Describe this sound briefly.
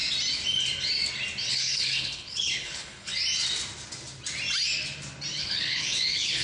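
Domestic canaries singing: a continuous stream of fast rolling trills and warbles, broken by a few brief pauses, over a low steady hum.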